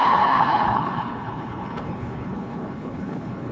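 A woman's long, audible exhale through the mouth, a sigh on the cued out-breath, fading over about a second and a half. Then only faint room tone.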